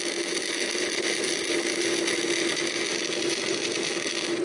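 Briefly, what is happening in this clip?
Electric arc welder laying tack welds.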